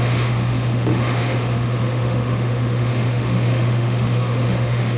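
ASRw-01 hot-air coffee sample roaster running early in a roast: a steady hum from its fan and rotating roasting cage, with a constant hiss of blown air and green beans tumbling in the cage.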